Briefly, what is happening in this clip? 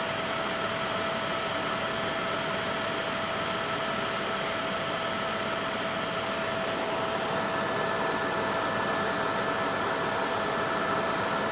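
Tour helicopter in flight, heard from inside the cabin: a steady engine and rotor drone with a constant whine running through it.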